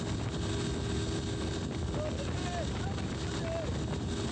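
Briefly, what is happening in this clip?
Tow boat's engine running steadily at speed, a constant hum under heavy wind buffeting on the microphone and the rush of the wake.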